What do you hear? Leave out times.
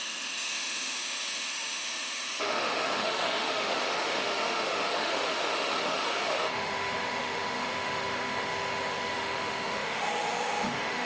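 Belt grinder with a sanding belt starts up, rising in pitch, and grinds the flat of a steel blade: a loud, steady grinding hiss with a high wavering whine that later slides down in pitch.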